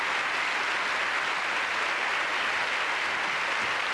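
Large indoor crowd applauding steadily, a dense, even wash of clapping.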